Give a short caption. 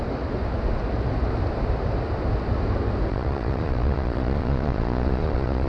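Steady rushing noise of a creek running high and fast.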